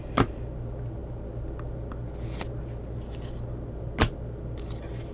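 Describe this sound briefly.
Cardboard trading cards being slid and flipped through a stack by hand. The handling is quiet and rustling.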